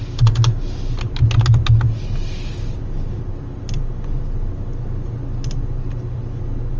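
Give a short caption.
Typing on a computer keyboard.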